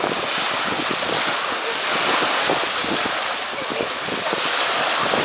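Choppy waves washing and splashing in shallow water, with wind buffeting the microphone in gusts.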